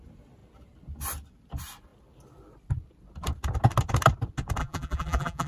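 Two short hisses of aerosol contact cleaner sprayed into a vintage radio cassette's switches, about a second apart. From about halfway through comes a rapid, irregular run of small plastic clicks as the switches are worked back and forth to spread the cleaner.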